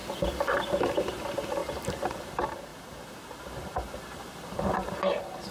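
Irregular rustling, clicks and knocks as the shoulder-mounted camera rig is carried through scrub, with leaves and twigs brushing against it.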